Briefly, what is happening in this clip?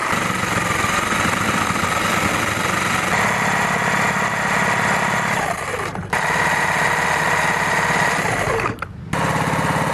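Corded electric jigsaw running and cutting through a pine board, its motor and reciprocating blade going in long runs with three brief stops. The cut goes unusually hard for a jigsaw.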